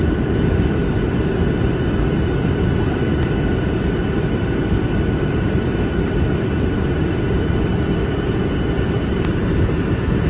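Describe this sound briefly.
Airliner cabin noise: a steady, deep rush of engine and airflow, with faint steady whines above it.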